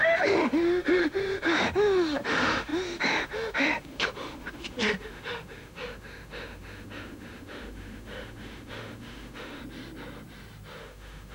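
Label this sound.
panting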